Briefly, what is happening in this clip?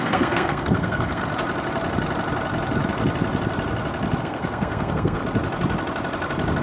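Single-cylinder diesel engine of a two-wheel walking tractor running steadily under load as its cage wheels churn a flooded rice paddy.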